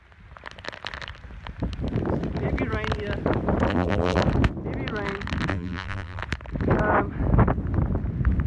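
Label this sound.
wind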